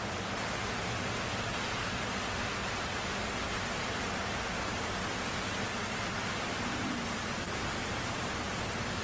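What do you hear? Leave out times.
Heavy rain falling steadily, a dense even hiss, with a few sharp ticks here and there.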